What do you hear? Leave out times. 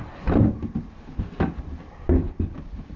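Cardboard puzzle box and its card insert being handled, giving a string of short knocks and scuffs.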